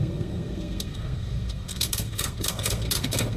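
Tie-down strap being ratcheted tight over an ATV tyre: a quick run of sharp ratchet clicks in the second half, about six a second, over a low steady rumble.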